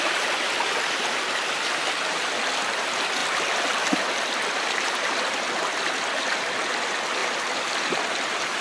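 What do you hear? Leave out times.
Small rocky stream running steadily, a continuous rush of water over stones.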